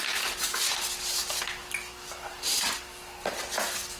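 Paper instruction sheets rustling as they are handled and laid down, in a few short bursts.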